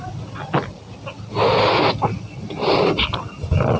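Breath blown by mouth into a rubber balloon as it inflates: a half-second rush of air about one and a half seconds in, then a shorter one near three seconds.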